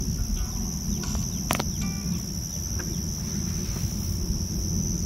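Crickets chirping in a steady, high-pitched evening chorus, over a low rumble, with a single sharp click about one and a half seconds in.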